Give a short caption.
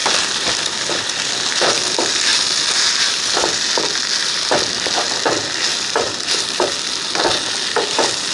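Fried rice with egg sizzling in a small pot on a two-burner camp stove, stirred with a wooden spoon that scrapes and knocks against the pot in quick, irregular strokes over a steady sizzle.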